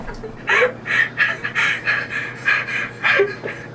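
A person breathing in short, ragged, panting gasps, several a second and fairly faint, over a low steady hum.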